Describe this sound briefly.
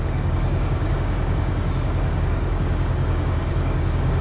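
Jodel single-engine light aircraft's piston engine and propeller running steadily, heard from inside the cockpit.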